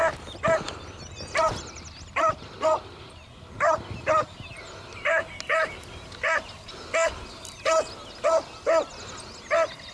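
A beagle baying steadily as it trails a rabbit by scent: short, same-pitched bays repeated about one and a half times a second, the sign of a hound on the rabbit's track.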